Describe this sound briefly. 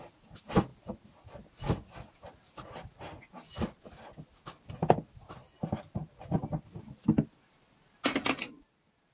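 Hands squeezing and working sticky pizza dough in a glass bowl: irregular soft knocks, squelches and rubbing.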